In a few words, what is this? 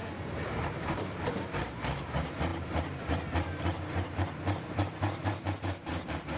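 tractor engine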